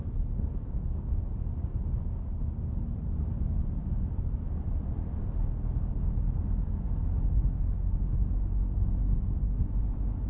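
Motorcycle engine running steadily at road speed, mixed with wind and road noise.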